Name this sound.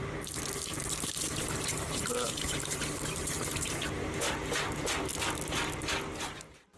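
water pouring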